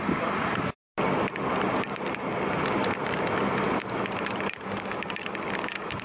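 Fire engine running at idle, a steady low hum, with scattered sharp clicks and clinks over it. The sound drops out for a moment about a second in.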